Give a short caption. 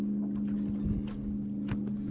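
A boat motor hums steadily at one unchanging pitch, with scattered light clicks and knocks from handling fishing gear and a small bass in the boat.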